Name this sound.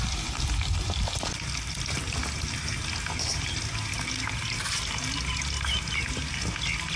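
cow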